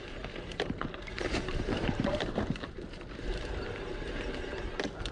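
A bicycle rattling over a rough dirt and gravel trail: irregular sharp clicks and knocks over a steady hiss of tyre and wind noise.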